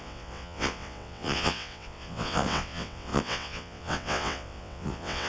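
Footsteps crunching through ice-crusted ground and ice-glazed fallen branches and twigs: a string of irregular sharp crunches and snaps.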